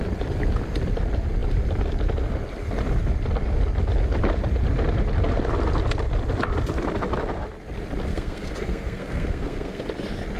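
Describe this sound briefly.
Electric mountain bike riding down a dirt trail, heard through a GoPro's microphone: wind rushing over the microphone, tyre noise, and many short rattling knocks from the bike over bumps.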